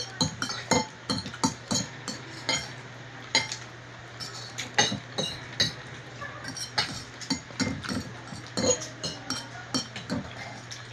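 Forks clicking and scraping against plates as spaghetti is eaten, in many short, irregular knocks, with eating noises between them. A steady low hum runs underneath.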